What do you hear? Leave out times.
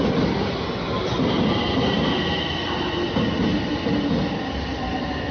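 JR West 225 series 5100-subseries electric train pulling into the station.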